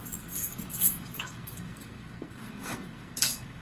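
Scattered light clicks and high metallic jingles over a steady low room hum.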